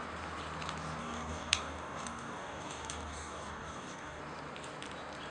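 Origami paper being folded and pressed by hand: soft rustling with scattered sharp crinkles, the loudest just under one and a half seconds in, over a steady low hum.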